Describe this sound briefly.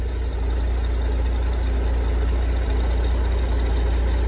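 International semi tractor's diesel engine running steadily.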